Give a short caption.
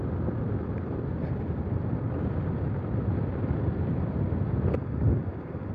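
Motorcycle coasting downhill with its engine switched off: steady rushing wind on the microphone and tyre noise on asphalt.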